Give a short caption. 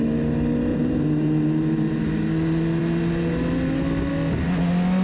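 BMW S1000RR inline-four sportbike engine heard from on board, pulled hard at high revs.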